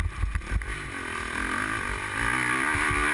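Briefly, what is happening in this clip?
Motocross bike engine heard from onboard, revving hard and easing off again and again, its pitch climbing through the gears on each run.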